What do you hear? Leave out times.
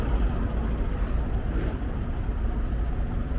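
City road traffic.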